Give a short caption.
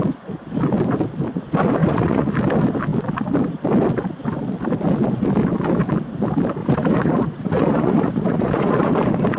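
Strong, gusty wind buffeting the camera microphone, a loud rumbling rush that rises and falls with the gusts.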